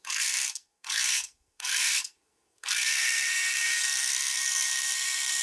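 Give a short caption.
Miya Epoch 800 electric fishing reel's motor driving the spool: four short bursts.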